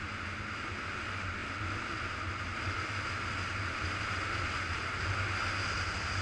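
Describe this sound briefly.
Suzuki GZ250's single-cylinder engine running under way.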